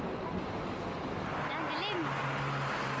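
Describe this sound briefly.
City road traffic.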